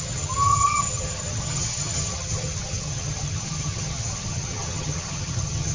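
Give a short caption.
Steady high-pitched insect drone over a low rumble.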